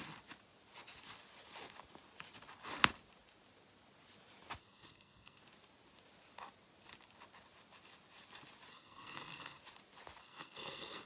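Soft rustling of quilted cotton fabric being handled, with the faint rasp of basting threads pulled out through the cloth. One sharp tap about two and a half seconds in, and a couple of lighter ticks after it.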